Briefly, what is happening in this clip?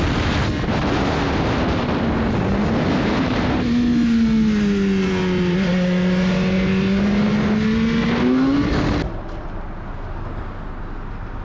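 BMW S1000R inline-four engine running at road speed under heavy wind rush on the helmet microphone. Later the engine note drops and climbs back as the throttle is rolled off and reopened.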